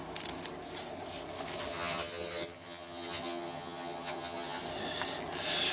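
Nylon tactical vest and pouches being handled: scattered rustling and small clicks, with one louder rustle lasting about half a second a little over one and a half seconds in.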